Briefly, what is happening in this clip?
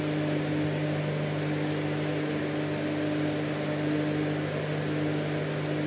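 Steady low electrical hum, like a running appliance or mains hum.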